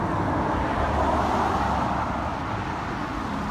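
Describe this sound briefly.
Street traffic: cars passing one after another over a steady low rumble.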